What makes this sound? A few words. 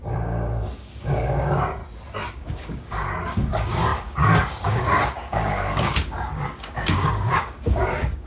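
dog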